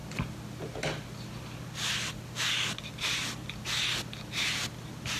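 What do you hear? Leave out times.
Fingernails scratching short, dandruff-flaked hair and scalp close to the microphone.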